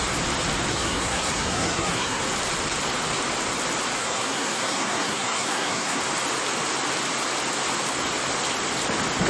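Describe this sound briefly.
Steady rain with rolls of thunder.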